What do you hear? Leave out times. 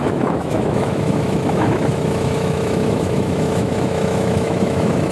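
Engine of an open-sided passenger cart running steadily while under way, with road and wind rumble.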